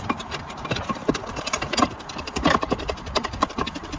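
Irregular light metal clicks and taps as a new front brake pad is worked into the caliper carrier beside a new brake disc.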